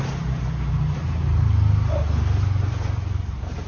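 A motor vehicle's engine running, a low steady hum that swells a little midway and then eases off.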